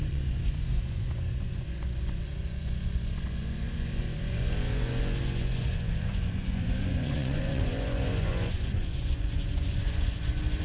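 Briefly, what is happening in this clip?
Motorcycle engine heard from the rider's seat while riding, with steady wind rush on the microphone.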